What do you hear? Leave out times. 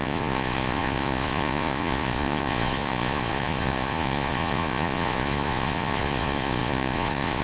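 New Holland CX820 combine harvester running steadily while cutting a cereal crop, heard from the header: a constant machine drone with dense noise over it.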